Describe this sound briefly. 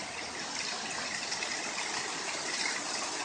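Hail storm: hailstones falling steadily on a wooden deck and yard, a dense, even hiss of countless small hits.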